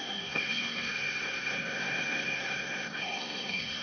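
Hercus PC200 CNC lathe's motor-driven eight-position tool turret rotating as it homes to tool one: a steady motor whine with high tones that shifts slightly about three seconds in.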